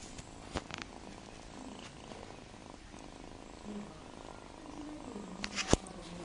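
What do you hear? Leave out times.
Kitten purring softly and unevenly as it eats.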